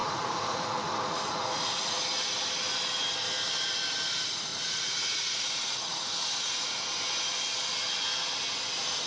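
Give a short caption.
Vertical milling machine cutting a steel block clamped in a machine vise: a loud, steady machining noise.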